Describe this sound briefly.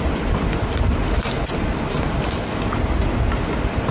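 Cooked crab shells cracking and clicking as the crabs are broken apart by hand: irregular sharp clicks.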